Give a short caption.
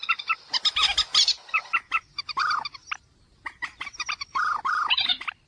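Recorded calls of the trích ré, a swamphen, played as a decoy track: harsh, loud shrieking phrases mixed with rapid clucking and chattering.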